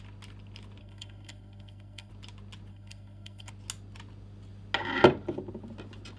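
Small screwdriver turning screws into a 2.5-inch hard drive's mounting holes: a scatter of light, sharp metal clicks. About four and a half seconds in, a loud half-second clatter.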